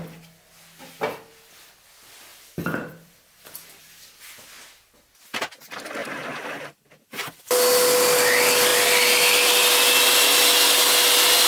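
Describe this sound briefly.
A few wooden knocks.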